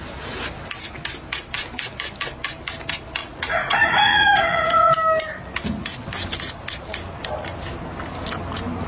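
Close-up eating sounds, rapid chewing and mouth clicks, with a rooster crowing once about four seconds in. The crow is a single call of about a second and a half that rises and then falls away at the end.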